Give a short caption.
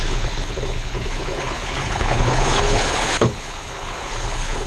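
Off-road vehicle on large knobby mud-terrain tyres driving along a dirt trail, picked up close to the front wheel: an engine drone, tyres on dirt and gravel, and wind buffeting the microphone.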